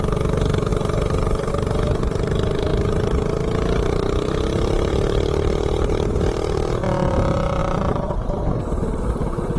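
Duromax 208cc single-cylinder minibike engine with a header pipe, run at full throttle on a VM22 carburetor with an undersized 95 main jet. The engine note holds fairly steady while the bike accelerates, with wind rush on the microphone. About six and a half to seven and a half seconds in, the note changes and the engine falls back as the throttle is eased and the bike slows. The rider says the engine doesn't like the small main jet, meaning it is running too lean.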